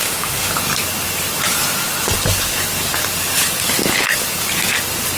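Soft scattered rustles and light taps of a cat being groomed with a brush and shifting its paws on a cardboard scratcher, with a couple of sharper taps and a low thump about halfway through.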